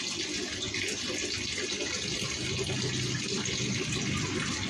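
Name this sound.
aquarium water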